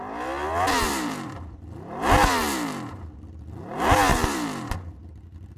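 Aprilia RSV4 1100's V4 engine through an SC-Project GP-22 titanium exhaust, revved three times: each blip of the throttle rises and falls in pitch, the second and third with a low thud at their peak.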